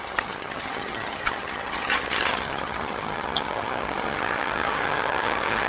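Outdoor street sound: a rapid run of light mechanical ticks, like a ratchet, in the first couple of seconds, then a steady rushing noise with a low rumble that slowly grows louder.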